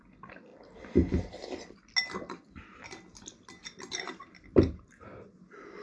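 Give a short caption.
Two people eating instant noodle soup with chopsticks: irregular loud slurps of noodles and broth from bowls, with chewing in between and a few sharp knocks.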